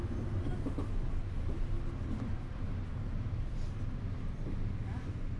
Sestri Levante, Metropolitan City of Genoa, Italie - Arrival in train in Sestri Levante
in an compartment of the italian train
dans le compartiment d'un train italien
binaural sound
son aux binauraux